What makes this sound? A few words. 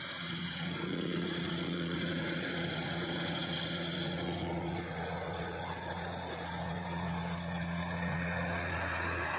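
truck engine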